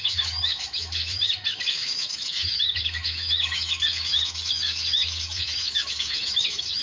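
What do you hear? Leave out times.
Small birds chirping continuously in a dense high twitter, the lure calls of a bird-trapping recording.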